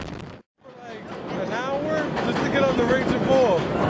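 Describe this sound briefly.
Rushing wind and track roar on an inverted steel roller coaster as it drops.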